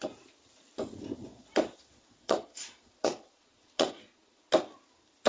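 Long wooden pestle pounding cassava and plantain fufu in a mortar: about nine steady thuds, roughly one every three-quarters of a second.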